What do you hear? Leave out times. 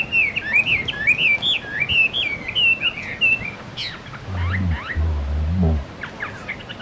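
Wild birds chirping and singing in quick, varied notes.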